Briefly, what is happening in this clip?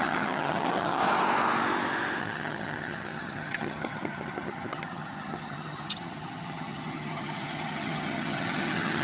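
Road traffic.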